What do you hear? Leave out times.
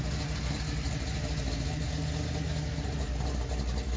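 Chevrolet 400 small-block V8, fed by two Edelbrock 600 CFM carburetors and exhausting through long-tube headers into a straight exhaust, idling steadily.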